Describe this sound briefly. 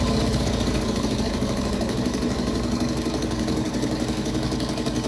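Singer Featherweight sewing machine stitching a seam.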